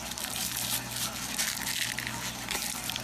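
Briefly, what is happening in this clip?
Clear plastic wrapping crinkling and tearing as it is cut and pulled off a nylon watch strap with a pocket knife.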